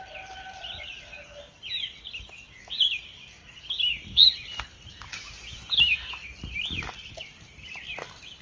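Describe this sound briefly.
Many small birds chirping and twittering continuously.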